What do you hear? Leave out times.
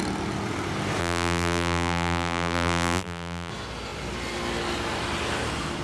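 Heavy trucks and other road traffic passing close by, with engine and tyre noise.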